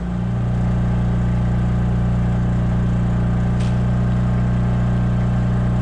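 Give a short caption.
Small engine, the generator powering the boat's LED flood lights, running steadily with an even hum.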